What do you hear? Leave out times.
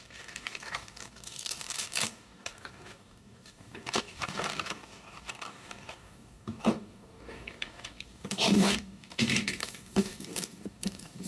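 Clear plastic wrapping being torn and peeled off a sealed trading-card box and crumpled, crinkling in irregular bursts that grow denser.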